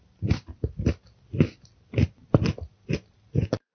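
Crunchy chewing picked up very close to the mouth, with a crisp crunch about twice a second, cutting off abruptly near the end.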